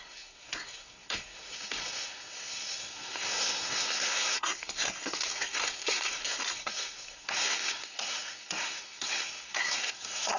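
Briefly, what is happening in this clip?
Sharp chops of a blade cutting into paper mulberry branches.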